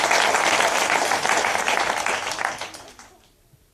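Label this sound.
applause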